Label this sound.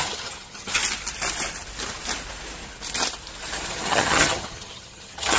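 dry leaves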